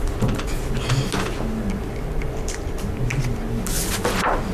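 Scattered light clicks and rustles of a pen and a glossy photo print being handled on a desk as it is signed, with a sharper tap about four seconds in.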